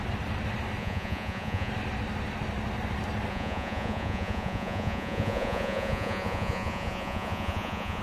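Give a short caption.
Amtrak passenger train passing.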